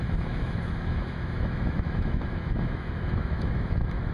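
Wind buffeting the microphone of a moving motor scooter, a steady rush heavy in the lows, mixed with the scooter's engine and road noise.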